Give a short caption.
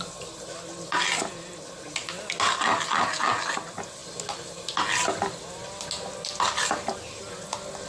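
A metal ladle stirring crêpe batter in a glass bowl, with irregular clinks and scrapes against the glass.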